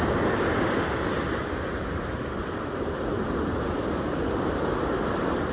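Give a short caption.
Surf breaking on a sandy beach.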